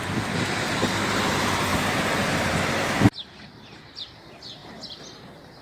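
Steady road-traffic noise that cuts off abruptly about three seconds in. A much quieter street sound follows, with faint, short, high chirps.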